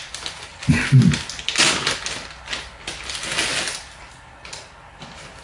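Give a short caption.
Hard parts of a computer motherboard and its armour cover being handled, giving scattered clicks, taps and knocks.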